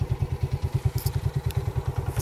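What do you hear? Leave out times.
Honda 125 motorcycle's single-cylinder engine idling, a steady, rapid even putter.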